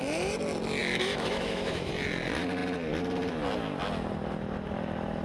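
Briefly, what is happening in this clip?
Dirt bike engine running under way, its revs rising and falling several times.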